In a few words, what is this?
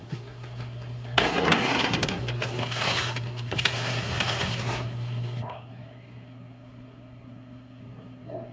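sheet pan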